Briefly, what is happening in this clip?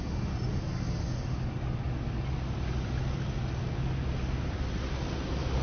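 Jet airliner engines running with a steady low hum.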